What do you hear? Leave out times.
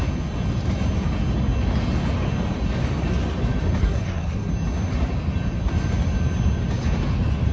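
Freight train of loaded covered hopper cars rolling past: a steady rumble of steel wheels on rail with a clickety-clack of wheels passing over rail joints.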